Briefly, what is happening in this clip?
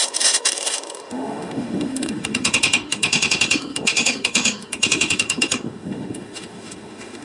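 Socket ratchet clicking in four quick runs, after a short metallic clatter.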